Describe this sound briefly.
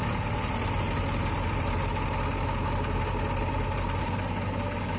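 Diesel engines of a JCB 3DX backhoe loader and a farm tractor running steadily while the backhoe loads soil into the tractor's trailer.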